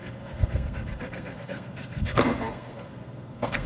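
Young golden retriever panting rapidly, with a couple of louder thumps along the way.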